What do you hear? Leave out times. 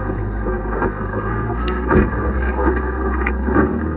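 35 hp tiller outboard motor running steadily at low speed on its first run after being submerged, with sharp knocks now and then.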